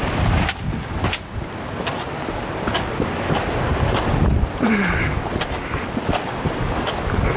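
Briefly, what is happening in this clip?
Running footsteps scrambling up a rocky, leaf-strewn trail, with irregular knocks and rubs of a handheld camera jolting at each stride.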